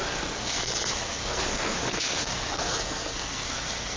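A few footsteps on dry forest litter of leaves and twigs, with a steady background hiss.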